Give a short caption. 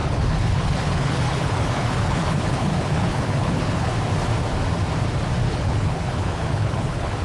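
Ocean surf rolling in and breaking onto rocks, a steady, continuous rush of water with a deep low rumble beneath it.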